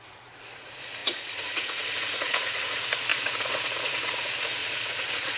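Semolina flour going into hot oil in a stainless steel pot, the oil sizzling. The sizzle starts about half a second in, builds over the next second or so to a steady hiss, and carries a few sharp pops.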